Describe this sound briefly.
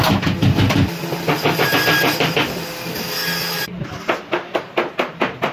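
Hand saw rasping through an MDF board in quick strokes.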